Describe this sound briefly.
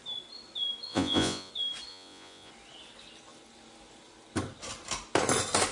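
Dishes and cutlery clinking and knocking as they are handled and set down: irregular sharp clinks, some ringing briefly, with pauses between them.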